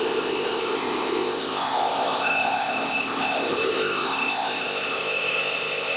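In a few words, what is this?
vacuum cleaner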